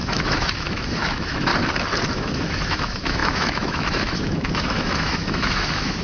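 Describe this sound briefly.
Mountain bike descending a loose loam trail at speed: a steady rush of wind buffeting the microphone over the tyres in loose dirt, with frequent clicks and rattles from the bike.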